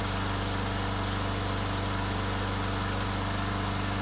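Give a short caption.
Hayter Ranger 53 rotary mower's petrol engine running at a steady speed.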